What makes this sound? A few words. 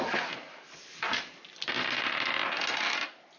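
dice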